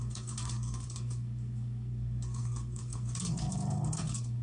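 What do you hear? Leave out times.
Typing on a computer keyboard: runs of key clicks with short pauses, over a steady low hum.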